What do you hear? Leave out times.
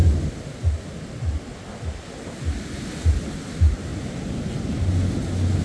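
Rough surf washing and breaking in a steady rush.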